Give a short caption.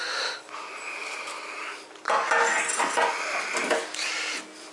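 Handling noise as a mower deck with its front wheel assembly is lifted and turned over by hand: rustling and light knocks.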